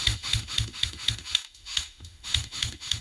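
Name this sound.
airsoft gun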